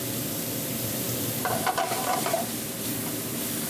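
Julienned vegetables sizzling in olive oil in a skillet over a gas burner, with a brief clatter of the pan being moved about halfway through and again near the end.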